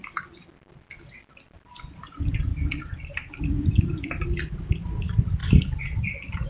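Several cats eating soft wet cat food from bowls: many small wet lapping and chewing clicks. A low rumble joins about two seconds in.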